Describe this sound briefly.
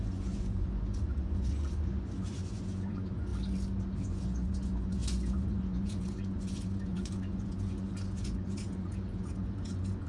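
Salt poured from a glass jar onto pork belly in a foil-lined baking tray, the grains pattering and rustling in irregular spurts.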